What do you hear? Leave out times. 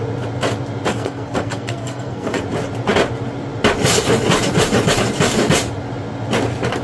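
Metalwork on the welded steel torsion-bar spring of an Eames chair. Scattered sharp metal knocks come first.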